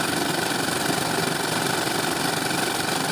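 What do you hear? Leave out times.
Portable concrete mixer running steadily: its small engine drives the rotating drum through a belt and pulley.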